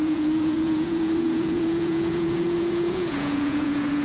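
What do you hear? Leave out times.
Kawasaki Z900's inline-four engine through an Akrapovic exhaust under hard acceleration at high road speed.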